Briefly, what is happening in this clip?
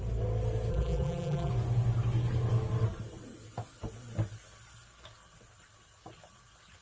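Water running and splashing into a stainless steel kitchen sink while raw chicken is rinsed in a plastic bowl.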